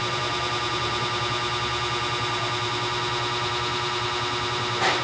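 Steady hum made of several fixed tones, with one short click about five seconds in.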